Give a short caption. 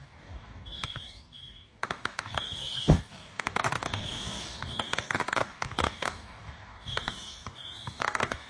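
Aerial fireworks launching and bursting, a long irregular run of sharp bangs and crackles.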